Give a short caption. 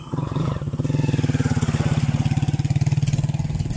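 A motorcycle passing close by.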